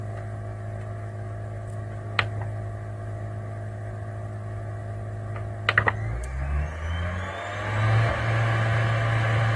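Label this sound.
CD recorder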